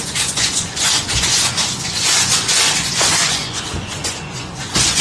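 Foil wrapper of a hockey card pack crinkling and tearing as it is opened by hand: a run of short, crackly rustles.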